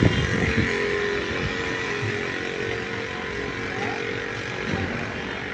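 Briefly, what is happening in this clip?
A vehicle engine running steadily in the street, with faint outdoor background noise.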